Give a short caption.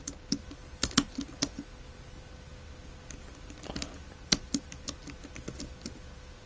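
Typing on a computer keyboard: faint, irregular key clicks in short runs.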